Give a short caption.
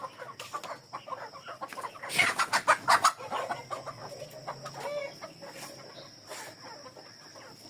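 Chickens clucking on and off.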